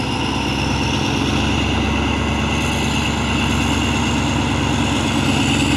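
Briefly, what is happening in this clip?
Diesel locomotive hauling a passenger train, approaching.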